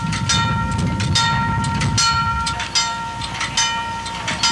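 A railroad crossing bell ringing in repeated strokes, about two a second, over the low rumble of an electric trolley car.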